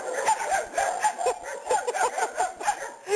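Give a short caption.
Several black puppies yapping: a rapid, overlapping run of short high yips and barks.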